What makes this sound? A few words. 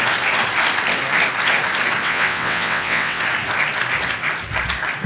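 audience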